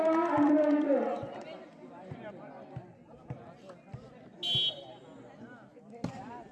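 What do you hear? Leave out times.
Referee's whistle blown in three short blasts, between them loud drawn-out shouts.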